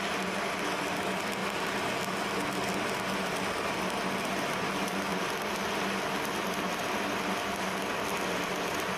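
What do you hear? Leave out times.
Stick-welding (shielded metal arc) arc burning steadily, with a continuous dense crackling and sizzling as the electrode is run along the joint.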